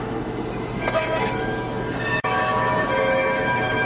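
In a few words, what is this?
bells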